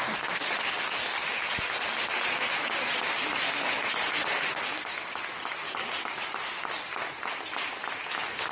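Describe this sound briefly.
Audience applauding: a last note fades.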